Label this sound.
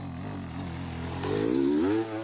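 dirt bike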